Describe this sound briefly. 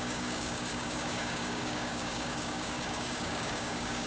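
MZ motorcycle engine running at a steady pace as the bike rides along, with a constant rushing noise over it.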